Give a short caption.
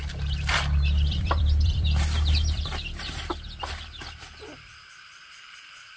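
Chickens clucking and chicks peeping off and on.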